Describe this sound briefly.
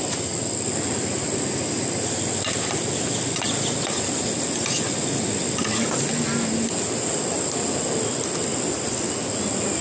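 Steady high-pitched insect chorus.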